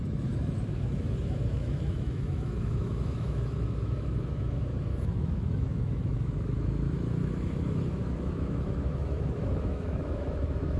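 Riding pillion on a motor scooter taxi through traffic: a steady low rumble of the scooter's engine, passing cars and scooters, and wind on the microphone.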